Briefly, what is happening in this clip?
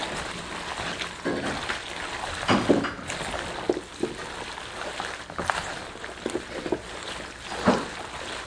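Rubber-gloved hands mixing kimchi filling (julienned radish, scallions and red pepper seasoning) in a plastic basin: wet, irregular rustling and squishing strokes.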